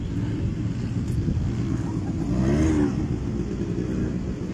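Quad bike (ATV) engine running as it rides across the sand, revving up and back down about halfway through.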